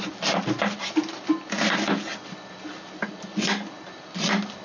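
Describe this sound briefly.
Kitchen knife chopping on a cutting board: sharp knocks in uneven bursts of a few strokes, with short pauses between them.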